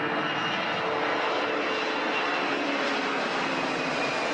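Boeing 767 airliner's two jet engines at takeoff thrust as it lifts off and climbs away: a loud, steady roar with faint whining tones that slide slowly lower.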